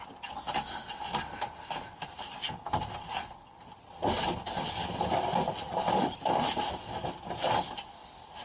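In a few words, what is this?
knocking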